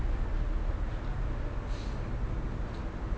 lech, arlberg, at church entrance
At the main entrance of the church, some people leaving and entering the church. The sound of the queeky wooden door and the ski shoes and ski sticks that the people wear.
international soundscapes - topographic field recordings and social ambiences
Lech am Arlberg, Austria, 6 June 2011